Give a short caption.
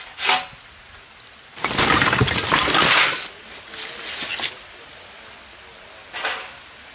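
Stainless steel folding fire pit being unfolded and assembled, its metal panels and grate giving scattered clinks and knocks.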